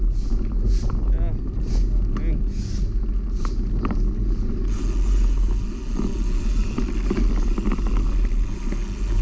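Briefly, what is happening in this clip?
Motorcycle running at low riding speed, its engine sound half buried under heavy wind rumble on the camera's microphone.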